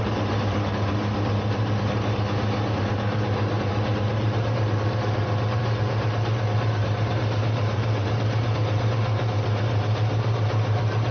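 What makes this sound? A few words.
outboard motor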